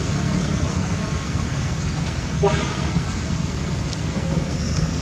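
Steady low rumble of road traffic, with one short, high honk-like toot about two and a half seconds in.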